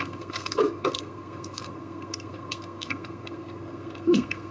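Scattered light taps, clicks and scrapes of a small plastic Versamark ink pad being dabbed and rubbed on a paper notebook cover and its plastic case handled, with the sharpest clicks about a second in.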